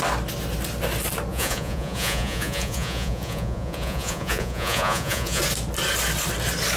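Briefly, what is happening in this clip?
Shrink-wrapped vinyl LP being handled in its cardboard mailer: scattered scrapes and rustles of cardboard and plastic.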